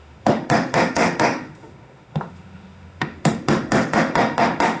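Small mallet tapping a pointed punch into a carved wooden lure body, about four sharp taps a second: five quick taps, a lone tap, then a run of about nine. The punch is marking a starter hole so the drill bit can start the eye socket.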